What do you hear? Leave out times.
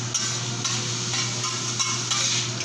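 Rice and chopped meat sizzling on a steel teppanyaki griddle while the chef's metal spatula scrapes and taps the plate, chopping and stirring. The metal-on-steel clicks come irregularly over a steady sizzle.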